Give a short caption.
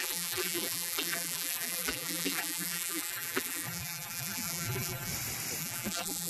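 Metal ladle scraping and knocking against a large steel wok as giant freshwater mussel meat with garlic and onion is stir-fried, sizzling in hot oil.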